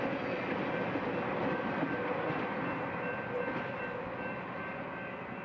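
Rolling noise of a BNSF intermodal freight train's wheels on the rails as its last trailer-carrying flatcars pass and move away, fading steadily.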